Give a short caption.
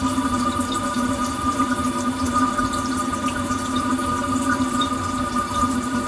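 Toilet cistern refilling after a flush, recorded very close.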